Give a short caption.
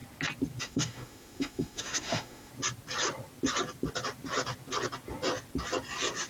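Felt-tip marker writing on paper: faint short strokes in quick, uneven succession as letters are written one after another.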